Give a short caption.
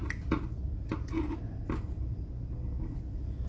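Scattered small clicks and scrapes of a screwdriver and fingers working the metal clip and wire terminal that hold the thermal fuse inside an opened steam iron, over a steady low hum.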